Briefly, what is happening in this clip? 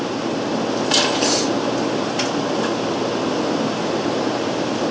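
Scattered light metallic clicks and taps of a screwdriver and small parts being handled on the ignition plate of a 1923 Briggs & Stratton PB engine, over a steady background hum.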